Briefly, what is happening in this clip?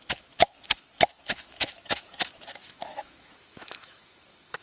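Wooden pestle pounding lemongrass, shallots, chilies and peanuts in a wooden mortar into a curry paste.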